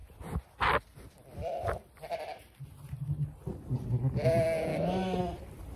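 Zwartbles sheep bleating: a few short calls, then a long wavering bleat about four and a half seconds in. A sharp thump about half a second in, close to the microphone.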